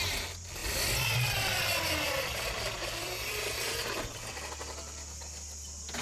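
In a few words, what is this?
engine sound effect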